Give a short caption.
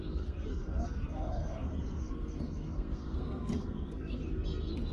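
Dense chirping and twittering of many small birds.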